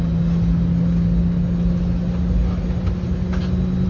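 Airbus A321neo cabin noise in flight: a steady rumble of engines and airflow with a steady low hum. A faint click comes near the end.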